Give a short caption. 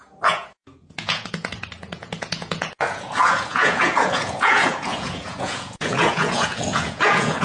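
Two corgis barking at each other in a face-off, a run of repeated loud barks.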